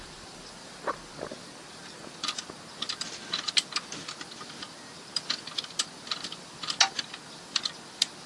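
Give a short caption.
Light, scattered metallic clicks and ticks of a flare nut wrench working the brake line fitting on a disc brake caliper.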